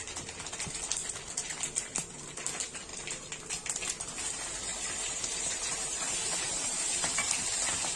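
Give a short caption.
Mustard seeds crackling and popping in hot oil in an aluminium wok for a tempering, with a metal slotted ladle stirring and scraping.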